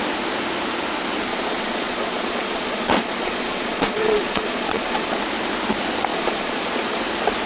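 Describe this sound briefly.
A basketball hitting the backboard and rim and bouncing on the ground: about fifteen sharp knocks at uneven intervals.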